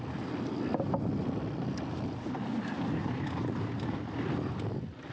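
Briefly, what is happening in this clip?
Wind buffeting the rider's camera microphone over the steady rumble of mountain bike tyres rolling along wooden boardwalk planks.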